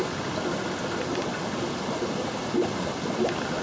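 Steady trickling and bubbling of aquarium water, with faint small ticks scattered through it.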